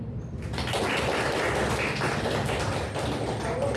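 A small group applauding with hand claps, starting about a second in and easing off near the end.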